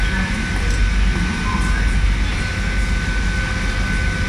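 London Underground Central line train standing at the platform with its doors open: a steady low rumble and hum with a thin, steady whine above it.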